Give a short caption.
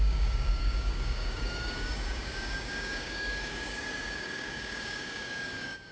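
Jet airliner engines running loud.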